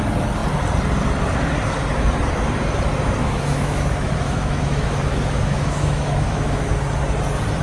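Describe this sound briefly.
Road traffic on an elevated highway: trucks and cars passing as a steady noise, with a low steady hum underneath.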